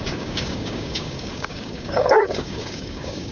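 A dog gives one short bark about two seconds in, over a steady low rumble of wind on the microphone.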